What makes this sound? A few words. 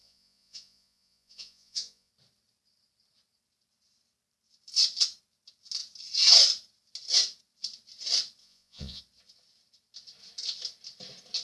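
hands handling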